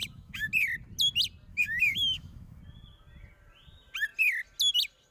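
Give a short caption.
Oriental magpie-robin singing loudly: bouts of rapid, varied whistles and chirps with short pauses between them.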